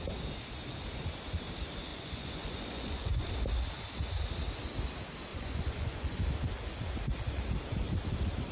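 Cicadas singing in the trees as a steady high-pitched drone, with a few soft low thumps scattered through it.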